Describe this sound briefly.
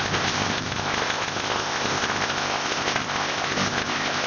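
Steady rain falling on a ploughed, waterlogged field, an even dense hiss of drops on wet soil and puddles.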